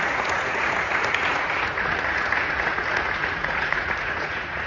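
Audience applauding: many hands clapping together, steady at first and slowly dying down toward the end.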